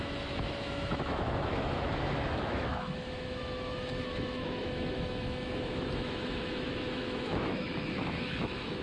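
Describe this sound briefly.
Wind rushing over the microphone of a camera riding on a model aircraft, mixed with the steady hum of its motor and propeller, whose pitch shifts a few times.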